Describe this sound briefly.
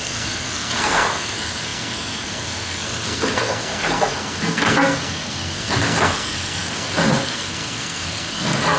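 Lego Technic car's Power Functions electric motor and plastic gear train whirring steadily as it drives across a table.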